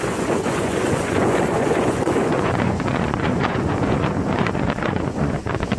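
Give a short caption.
Motorboat running at speed while towing a water-skier: a steady rush of wind and water.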